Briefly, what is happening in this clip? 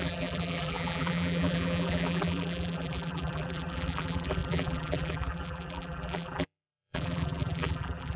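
Heavy rain falling on tree foliage: a steady hiss with many sharp drop ticks.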